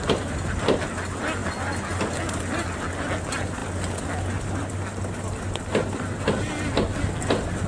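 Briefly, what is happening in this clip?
A large flock of domestic ducks quacking and calling together, a dense continuous chatter of many short calls, as they are moved off a duck boat onto a rice field.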